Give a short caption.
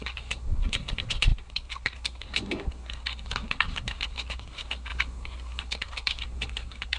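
Typing on a computer keyboard.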